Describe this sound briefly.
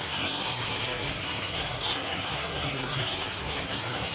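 Steady background noise with faint, scattered bird chirps.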